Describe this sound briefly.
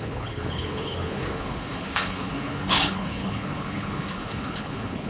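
Steady road-traffic rumble with a faint engine hum. A few short sharp clicks sound over it.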